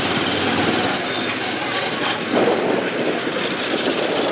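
Motorcycle engine running as it carries three riders at low speed, with the engines of other motorcycles in the street traffic around it.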